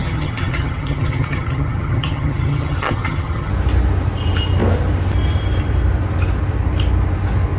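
A plastic soda bottle being opened and poured into a glass: a sharp click about three seconds in and a softer knock a couple of seconds later, over a steady low hum.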